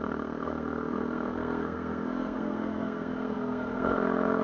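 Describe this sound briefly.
Enduro motorcycle engine under way, heard from on the bike. Its note climbs steadily through each gear and drops back briefly at a gear change, several times over.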